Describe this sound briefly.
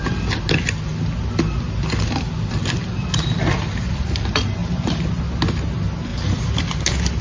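Steel spoon clinking and scraping against a steel bowl while stirring oily fish pickle: irregular light clicks over a low steady hum.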